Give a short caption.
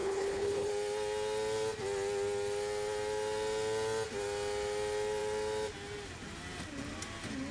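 Honda CBR1000RR inline-four motorcycle engine of a Spire GT3 sports racer, heard onboard, revving hard through a run of upshifts: the pitch climbs.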